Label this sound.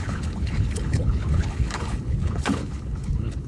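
wind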